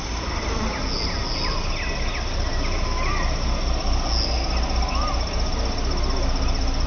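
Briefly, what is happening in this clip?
Rural birdsong-and-insect ambience: an insect keeps up a steady high trill that breaks off briefly a few times, with scattered short bird chirps and whistles. Under it runs a low rumble of breeze on the microphone, the loudest part throughout.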